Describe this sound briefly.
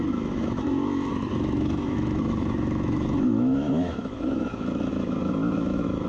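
Honda CR250R's 250cc two-stroke single-cylinder engine revving up and down again and again as the bike is ridden off-road.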